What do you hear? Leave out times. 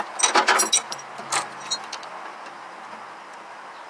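Steel combination wrenches clinking and ticking against the nuts of a go-kart's front spindle and tie rod end as they are worked loose.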